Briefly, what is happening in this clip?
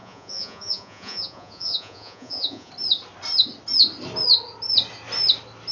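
Baby chick peeping over and over.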